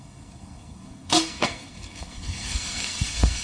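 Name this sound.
bow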